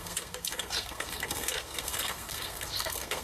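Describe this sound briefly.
Irregular clatter of quick clicks and scrapes from kitchen utensils working food, over a steady low hum.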